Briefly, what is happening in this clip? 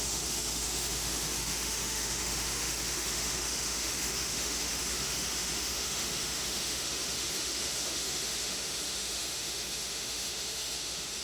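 Jet aircraft engine noise on the ramp: a steady, loud roar that slowly grows quieter.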